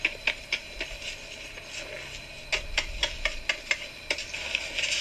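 Boots and tools crunching in shallow snow: a run of short crunches and clicks, coming quickly for a second or so midway, then a denser crunching near the end.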